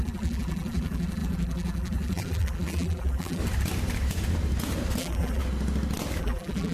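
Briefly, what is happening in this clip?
Royal Enfield Interceptor 650's parallel-twin engine idling loudly through open header pipes with the silencers removed.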